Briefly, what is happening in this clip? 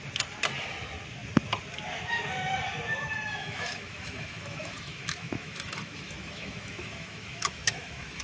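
Sharp metallic clicks and taps of a ring wrench and feeler gauge on the rocker-arm adjusting screws of a Mitsubishi 4G13 engine as the valve clearances are set.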